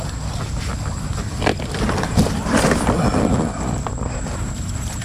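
Steady low rumble of wind buffeting the microphone. A sharp click comes about one and a half seconds in, followed by a crackling, rustling noise lasting until about four seconds.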